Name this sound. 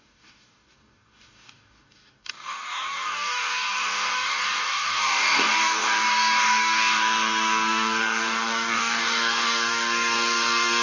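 rotary tool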